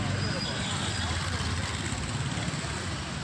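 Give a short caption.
Busy road traffic: a city bus, scooters and motorbikes running past close by, with steady engine and road noise, and voices in the background.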